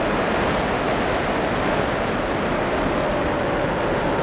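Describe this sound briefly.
Airflow rushing over a keychain camera's microphone on a model ASW 15 glider in flight, a steady rush with a faint whistle-like tone that wavers slightly in pitch.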